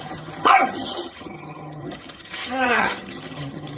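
A dog making noises while playing with a plush toy: a short, loud bark-like sound just under a second in, low growling, and a longer cry that falls in pitch around three seconds in.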